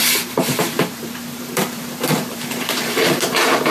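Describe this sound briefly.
A small letter opener picking and scraping at a package: scattered light clicks and scratches.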